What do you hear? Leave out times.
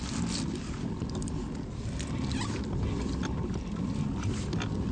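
Kayak being paddled backward: irregular paddle splashes and knocks over a steady low rumble of wind and water.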